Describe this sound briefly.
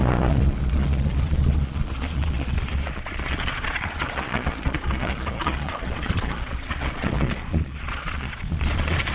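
Mountain bike riding fast downhill over dirt and loose stones: wind buffeting the camera microphone, tyre noise and the bike rattling and knocking over bumps.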